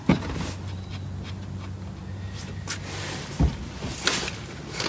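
A few scattered clicks and knocks of a ratchet and socket being handled at the transmission's 24 mm check plug, the sharpest about three and a half seconds in, over a faint low steady hum.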